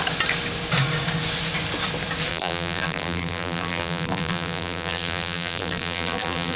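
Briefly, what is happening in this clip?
Fried rice sizzling on a steel hibachi griddle as it is stirred and chopped with metal spatulas, with frequent sharp clicks and scrapes of the spatulas on the griddle.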